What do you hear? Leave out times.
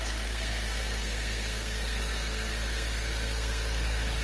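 Honda Civic engine running steadily at a raised speed of about 2500 rpm, held there for the charging system's unloaded test.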